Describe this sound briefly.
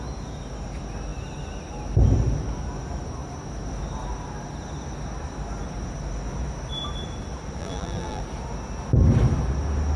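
Aerial firework shells bursting.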